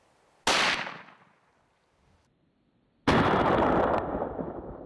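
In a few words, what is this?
rifle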